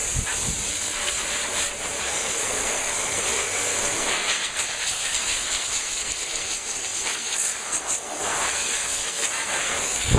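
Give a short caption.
Hose-fed hairdryer blowing air over a dog's coat: a steady hiss.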